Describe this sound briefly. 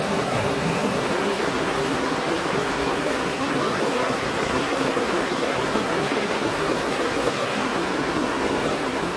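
Steady rushing of a rocky forest stream and a small waterfall.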